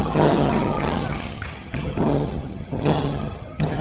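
Wrestlers' bodies hitting the canvas of a wrestling ring: about five separate thuds as a fighter is swept off his feet and pinned, the later ones fitting the referee's hand slapping the mat for the pin count.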